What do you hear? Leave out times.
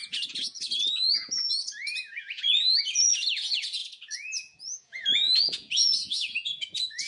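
Oriental magpie-robin (kacer) singing in breeding condition: a fast, varied, unbroken run of sharp rising whistled notes.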